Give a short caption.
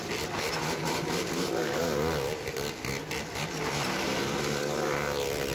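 Car and motorcycle engines running hard as they circle the wooden wall of a well-of-death drum. Several engines overlap, their pitch rising and falling without a break as each vehicle sweeps round.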